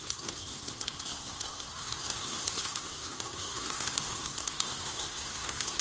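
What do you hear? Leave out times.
Model train running along its track past the microphone: a faint rattle of wheels clicking over the rail joints with running noise.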